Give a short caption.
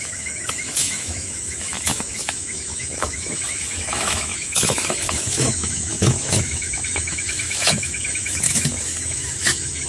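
Tropical forest insects keep up a steady high buzz, joined by a pulsing trill for stretches.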